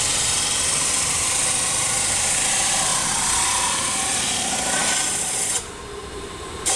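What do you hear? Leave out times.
SPG1300 CNC metal-spinning machine forming a sheet-metal cone: the forming roller presses against the spinning blank with a steady loud hissing rasp.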